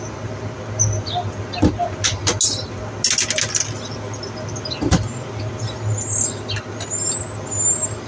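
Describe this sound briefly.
Hand tools working the wires at a metal electrical box: scattered sharp clicks of pliers on the wire and box.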